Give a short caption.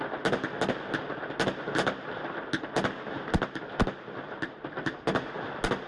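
Fireworks and firecrackers going off without a break.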